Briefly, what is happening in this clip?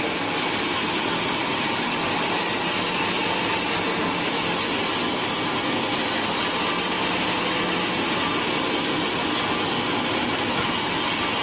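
Large log band saw running and cutting lengthwise through a trembesi (rain tree) log on a rail carriage, a steady sawing noise.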